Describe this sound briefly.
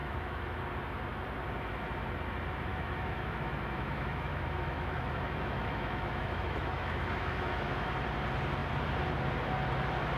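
Union Pacific diesel-electric freight locomotives, three at the head of the train, running through and out of a tunnel: a steady low engine rumble that slowly grows louder as they approach.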